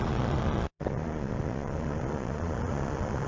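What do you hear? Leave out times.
Big surf breaking, a steady wash of noise.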